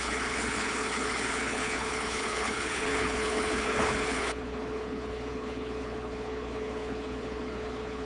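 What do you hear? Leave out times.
Steady hiss of a butane hot-air soldering tool blowing on circuit-board pads to soften the solder and free an old LCD ribbon cable.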